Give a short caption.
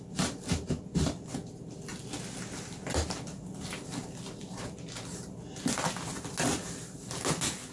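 Utility knife cutting open a taped cardboard shipping box: an irregular run of sharp scrapes, clicks and cardboard crunching.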